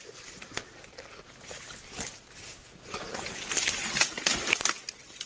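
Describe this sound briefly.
Dry bamboo leaves and twigs rustling and crackling.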